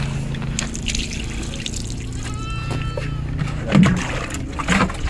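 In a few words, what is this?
pouring water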